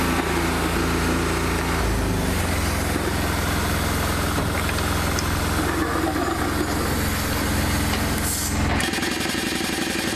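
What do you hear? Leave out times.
A heavy engine idling steadily.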